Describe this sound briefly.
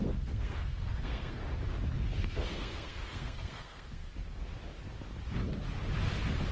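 Wind buffeting an action camera's microphone on a fast ski descent, mixed with the hiss and scrape of skis through chopped-up snow.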